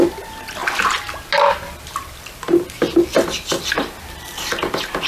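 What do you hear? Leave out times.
Brush scrubbing a metal bicycle hub in a sink of soapy water.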